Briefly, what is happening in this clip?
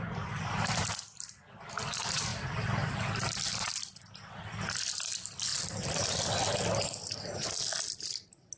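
An adult macaque grooming a baby's fur close to the microphone: rustling and irregular bursts of small wet clicks and crackles, with short pauses between bursts.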